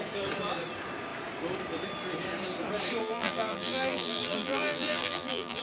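Indistinct voices talking in the background, with a few sharp clicks.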